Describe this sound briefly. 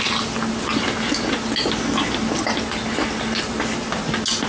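A person biting into and chewing a smoked baby back rib.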